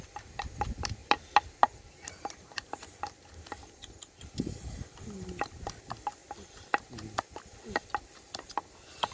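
Wooden pestle pounding chili paste in an earthenware mortar: rapid knocks, about four a second, each with a short ring, slowing a little in the second half.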